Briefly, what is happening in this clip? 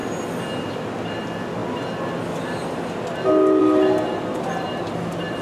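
NJ Transit multilevel commuter train at a station platform, running with a steady rumble and two spells of hiss.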